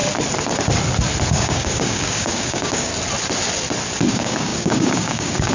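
Fireworks display: a dense, irregular run of pops and crackles from bursting shells over a steady hiss, with a few louder bangs after the middle.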